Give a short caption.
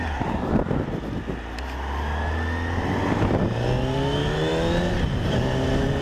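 Kawasaki ZX-636R's inline-four engine accelerating under riding wind noise.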